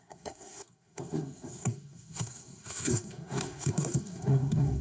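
A hand tool scraping through compost and lifting rotting apples in a worm bin: irregular scrapes, rubs and small knocks.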